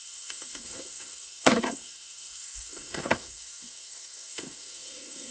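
A few sharp knocks and clatters of things being handled and set down on a workbench, the loudest about one and a half seconds in. Near the end the booth's extractor fan switches on, its hum rising as it spins up.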